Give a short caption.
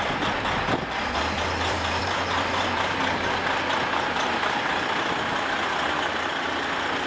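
Detroit Diesel Series 60 12.7-litre straight-six turbo diesel of a 2001 Freightliner Century semi tractor running steadily.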